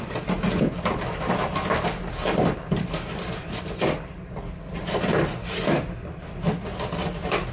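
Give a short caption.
Malamute tearing and chewing a cardboard box: irregular sharp rips and crunches of cardboard, several loud ones spread apart.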